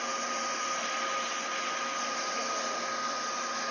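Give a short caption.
Oxy-fuel gas torch flame hissing steadily, with a steady whistle in the hiss, as it heats a rusty steel suspension casing to free its tapered pins.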